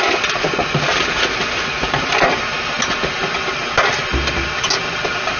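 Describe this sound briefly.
Irregular sharp knocks, clanks and scrapes of hand tools, a pry bar and a wooden-handled striking tool, working at a bathtub to tear it out, over a steady faint hum.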